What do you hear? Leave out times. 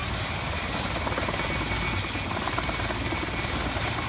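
Sikorsky S-64 Skycrane heavy-lift helicopter running and lifting off: a steady high turbine whine over the low rumble of the rotor.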